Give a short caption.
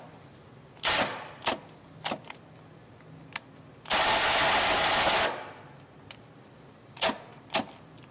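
Metal tool work under a car: many sharp clicks and knocks, broken by four bursts of a power tool running.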